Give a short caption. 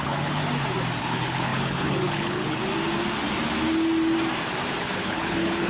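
Street traffic: cars driving past on a city road, a steady rush of tyres and engines with a low engine hum.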